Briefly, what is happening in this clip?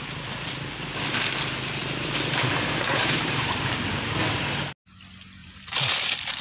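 Dry leaf litter rustling and crackling as hands cut and pick mushrooms from it, over a steady low hum.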